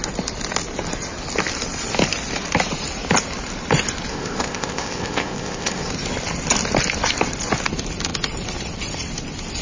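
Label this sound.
campfire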